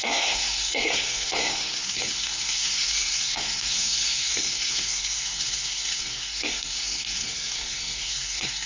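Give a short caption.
Dried chillies and sliced aromatics sizzling in hot oil in a steel wok, with a metal ladle scraping and clanking against the wok as it stirs.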